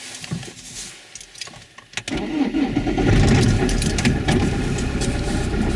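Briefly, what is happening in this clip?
Opel Zafira's 1.9 CDTI 8-valve diesel (Z19DT) cold-started at about −5 °C, heard from inside the cabin: a few clicks.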